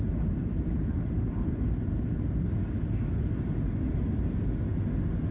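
Boeing 737-700 cabin noise at a window seat over the wing: a steady low roar of the CFM56 engines and rushing airflow, unchanging throughout, with the airliner low on approach.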